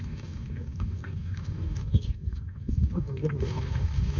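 Water trickling and dripping from a wet net fish trap as live fish are shaken out of it into a bucket, with a single knock about two seconds in.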